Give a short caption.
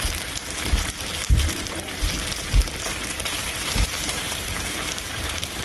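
Thinly sliced beef frying in a hot pan: a steady sizzle and crackle, with a few dull low knocks.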